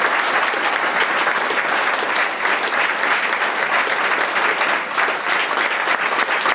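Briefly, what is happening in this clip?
Audience applauding: many hands clapping in a steady, dense patter throughout.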